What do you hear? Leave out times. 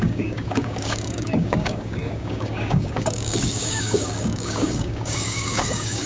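A boat sitting on open water with a steady low engine hum.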